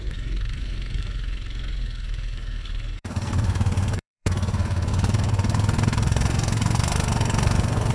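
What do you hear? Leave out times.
ATV engines running and being ridden through snow, cutting between several quads.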